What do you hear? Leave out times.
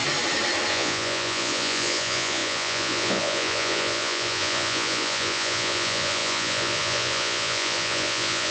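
Steady machine hiss with a faint low hum in a steel fabrication shop, unchanging in level.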